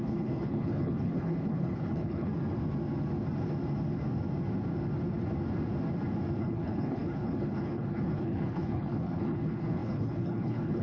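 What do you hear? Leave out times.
Steady cabin noise inside an Airbus A220-300 moving on the ground: its Pratt & Whitney PW1500G engines hum evenly over a deep rumble, with a few faint steady whines above.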